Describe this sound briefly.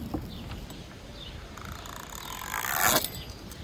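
Small birds chirping in the background, with a few handling noises.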